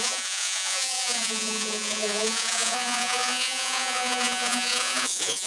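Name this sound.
hand saw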